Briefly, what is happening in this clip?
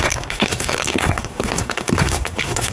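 Crunching and clattering of loose stones and gravel as a Garmin Instinct watch with its plastic case is knocked and scraped across rocky ground to try to scratch it. The sound is a dense run of irregular sharp clicks and crunches.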